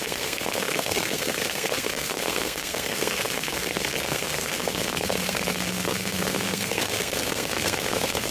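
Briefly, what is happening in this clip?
Steady rain falling, with many separate drops striking a surface throughout.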